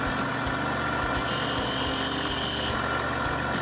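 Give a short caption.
Small benchtop lathe running steadily while a parting tool cuts an O-ring groove into a spinning acrylic duck call insert. The cut comes as a high hissing scrape in three spells.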